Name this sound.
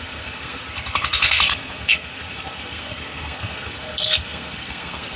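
vehicle engine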